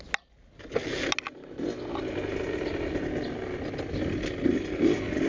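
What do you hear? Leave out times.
Gloves and clothing rustle with small handling clicks on a small supermoto motorcycle.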